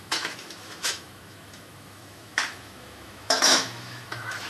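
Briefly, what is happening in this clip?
Metal springform cake pan being unlatched and handled with kitchen utensils: scattered sharp metallic clinks and knocks.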